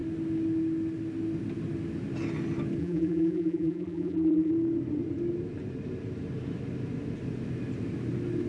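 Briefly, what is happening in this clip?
Cabin noise of a Boeing 777-200ER taxiing after landing: a steady drone over a low rumble from the idling jet engines and the cabin air.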